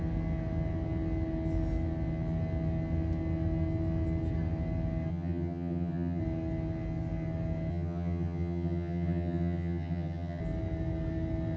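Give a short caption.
Cabin noise of an Airbus A320-200 climbing after takeoff: the jet engines and airflow make a steady loud rush, with a droning hum of several steady tones underneath, one of which pulses slowly.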